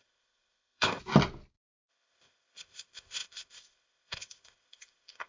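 Metal scraping and clicking as a rusted pommel nut on an antique Bowie knife is worked loose with a screwdriver and locking pliers: one loud scrape about a second in, then a quick run of small clicks and a few more near the end.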